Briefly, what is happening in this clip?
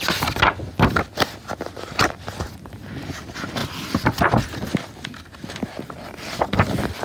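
Paper pages of a picture book being flipped and handled: irregular rustles and crisp flicks.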